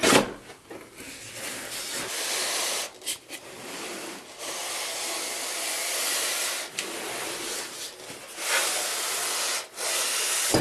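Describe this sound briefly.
Cardboard box and packaging of a model train set being handled and opened: cardboard rubbing and sliding.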